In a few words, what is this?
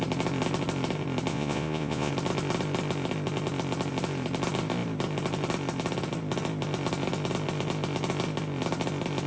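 motorcycle engine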